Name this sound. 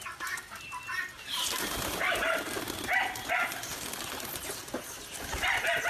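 chicken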